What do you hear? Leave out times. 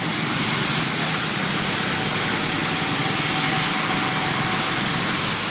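Steady low rumble of motor traffic in the background, unchanging throughout.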